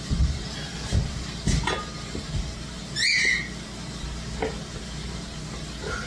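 Kitchen handling sounds: several light knocks and clinks as a metal box grater and a stainless steel bowl are handled, with one brief sharp metallic scrape about halfway through, then only faint soft rubbing.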